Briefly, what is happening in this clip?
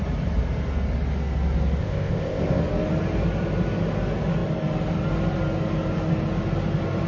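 Tractor diesel engine running steadily while pulling a plough through stubble. Its pitch dips slightly.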